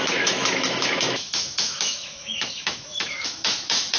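Hammer blows on bamboo, a quick, steady run of sharp taps about three or four a second.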